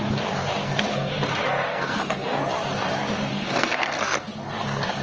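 Skateboard wheels rolling over the concrete of a bowl, a steady rumble, with a scrape and clatter of the board against the coping about four seconds in.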